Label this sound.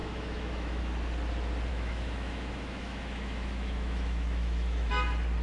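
street traffic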